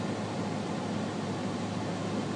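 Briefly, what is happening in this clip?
Cabin noise of a Cessna 150 in flight: the four-cylinder Continental O-200 engine and propeller running steadily with airflow noise.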